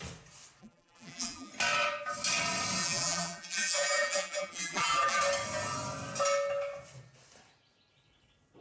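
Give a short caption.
Steel floor jack and jack stands clanking and rattling as a pickup is let down off the stands: repeated metal knocks.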